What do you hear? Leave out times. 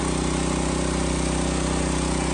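The 196cc air-cooled single-cylinder four-stroke OHV engine of a KCM KC450G plunger pump set, running steadily and driving its belt-driven plunger pump.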